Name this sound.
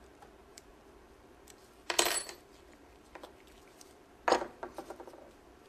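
metal parts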